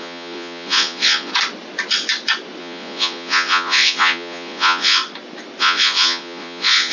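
Ratcheting combination wrench clicking as it is swung back between strokes to tighten a nut, in short runs of two to four clicks about once a second, stopping near the end.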